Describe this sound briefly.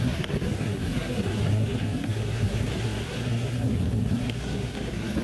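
Steady rumble of a car's engine and tyres on a wet road, heard from inside the cabin, with rain on the car hissing over it.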